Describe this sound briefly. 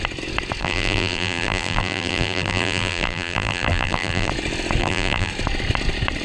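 Trials motorcycle engine running at low revs with throttle blips as the bike picks its way over roots, logs and leaves, with frequent knocks and clatter from the bike.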